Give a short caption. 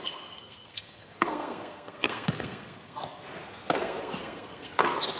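Tennis rally on an indoor hard court.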